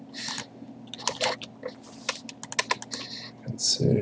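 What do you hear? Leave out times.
Computer keyboard typing and mouse clicking: a run of quick, irregular clicks, with a steady low hum underneath.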